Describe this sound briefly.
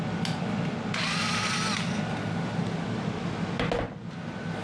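Power drill running steadily into the plastic of a Ford Bronco grille, taken a little deeper at a time.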